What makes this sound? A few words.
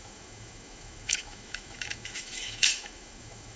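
knife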